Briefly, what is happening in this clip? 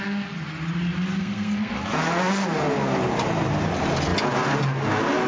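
Drift cars sliding in tandem, among them a BMW E92 with a swapped Mercedes M111 four-cylinder: engines revving up and down over and over as they hold the slides, with tyres squealing and skidding.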